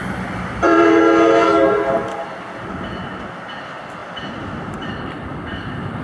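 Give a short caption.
NJ Transit commuter train approaching, led by its cab car.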